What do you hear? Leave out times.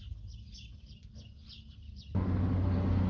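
Small birds chirping again and again.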